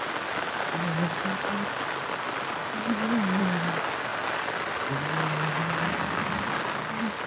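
Steady rain falling on a wet road and the vegetation beside it, an even hiss with no break.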